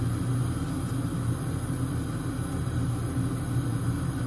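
Steady low rumble and hiss from a pan of hot seasoned water heating on a gas stove, with no change through the stretch.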